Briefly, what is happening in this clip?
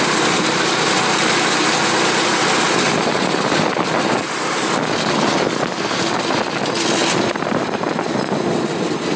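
Go-kart's 5 HP Tecumseh single-cylinder engine running while the kart is driven.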